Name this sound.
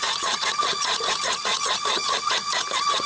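blender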